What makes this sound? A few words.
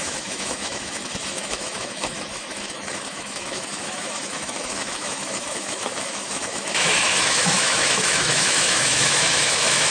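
frying food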